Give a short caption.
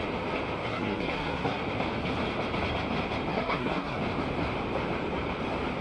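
Freight train of bogie tank wagons rolling past: a steady rumble and rattle of wheels over the rails, with a thin high wheel squeal running under it.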